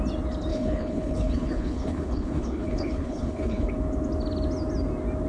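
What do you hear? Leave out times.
Twin-engine jet airliner climbing away after takeoff, its engine roar slowly fading as it recedes, with a steady hum running through it. Small birds chirp over it throughout.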